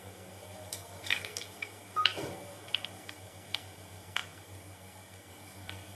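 Small irregular clicks and taps of chopped nuts being picked from a plastic plate and dropped into chocolate shells in a silicone mold, the loudest tap about two seconds in. A steady low hum runs underneath.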